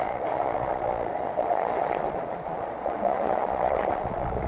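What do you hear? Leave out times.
River water swirling and lapping around a wading angler's legs, with small splashes now and then as he shifts his stance.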